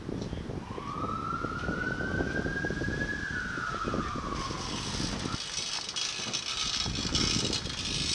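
Passing street traffic with low rumbling throughout. A single whine rises slowly in pitch over a few seconds, then falls away. A steady hiss joins about halfway through and stops abruptly near the end.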